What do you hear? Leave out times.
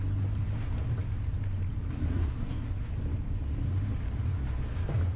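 Jeep driving over an off-road trail: a steady low engine and drivetrain rumble, with a few knocks from the rough ground.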